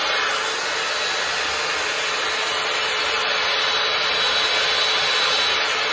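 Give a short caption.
BaByliss hot air styling brush running continuously as it is worked through hair.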